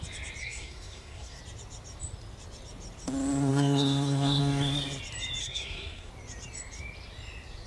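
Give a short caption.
Heath bumblebee queen buzzing in flight between dead-nettle flowers.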